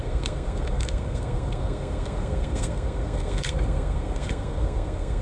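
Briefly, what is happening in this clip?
Steady low background hum, with scattered faint clicks and scratches from a wooden skewer being drawn through soft modelling clay along the edge of a paper template.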